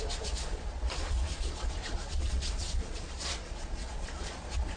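A nurse's hands rubbing together in a hand-hygiene routine, palm over palm and across the backs, as a run of short, irregular rubbing strokes.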